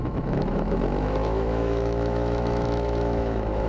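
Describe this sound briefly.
Kymco Racing S scooter's engine under way at speed. Its pitch drops as the throttle is eased off and rises again under acceleration, several times over, with wind and tyre noise underneath.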